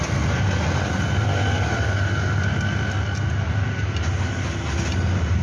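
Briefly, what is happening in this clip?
Bajaj auto rickshaw engine running steadily with a rapid low throb.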